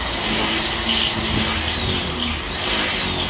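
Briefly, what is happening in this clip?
Electric hand drill boring into an aluminium screen-frame profile. Its high whine dips in pitch several times as the bit bites.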